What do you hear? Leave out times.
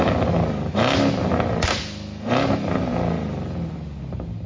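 Mercedes-Benz E55 AMG's 5.4-litre M113 V8 running through a resonator-delete exhaust, a little loud.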